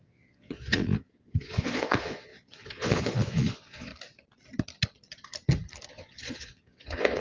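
Cardboard box and plastic wrapping being handled while a speaker is unpacked: irregular rustling and crinkling, broken by sharp clicks and knocks of card. The longest stretch of rustle is in the first half.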